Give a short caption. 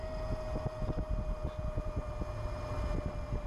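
Electric scooter motor whining with a steady high tone that sinks slightly as the speed eases from about 20 to 18 mph, over a low rumble of tyres on the road and wind on the microphone.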